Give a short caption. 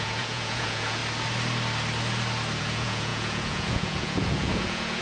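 1931 Swift Crusader's engine running as the car drives off and comes back, its pitch shifting in steps a few times.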